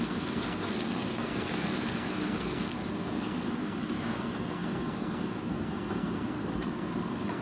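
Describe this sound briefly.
JCB 3DX backhoe loader's diesel engine running steadily under digging load as the backhoe arm works, with a few sharp knocks from the bucket and arm.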